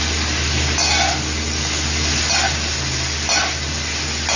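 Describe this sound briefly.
Pieces of pointed gourd (parwal) sizzling in hot oil in an aluminium kadhai, over a steady low hum.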